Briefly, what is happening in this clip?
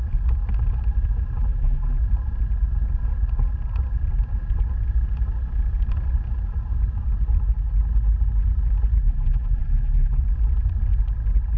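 Motorbike running steadily along a rough dirt road, its engine noise mixed with heavy wind rumble on the microphone. A thin steady whine sits above the rumble, with small scattered ticks and rattles.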